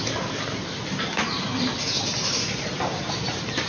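Steady high-pitched drone of insects in the background, with a sharp click about one and a half seconds in and a few soft ticks and rustles as a disposable diaper is fastened on a baby monkey.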